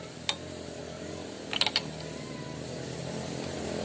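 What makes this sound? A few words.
hammer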